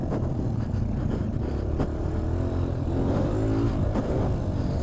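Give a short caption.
Dirt bike engine heard from the rider's seat, revving up and falling back again and again with the throttle as it is ridden round the track.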